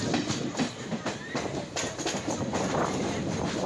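Passenger train running on the track, heard from aboard: a loud steady rumble with an uneven clatter of wheels over rail joints.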